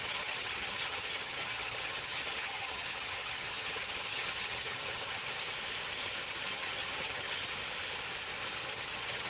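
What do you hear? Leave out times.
Steady rushing water, with a constant high-pitched hiss over it that does not let up.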